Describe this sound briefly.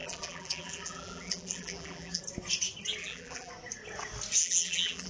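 Hand mixing damp, gram-flour-coated raw potato fingers in a bowl: soft rustling and small clicks as the sticks knock together.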